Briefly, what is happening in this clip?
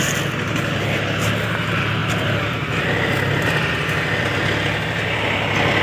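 Diesel farm tractors running and driving past while hauling trolleys of soil, a steady engine drone.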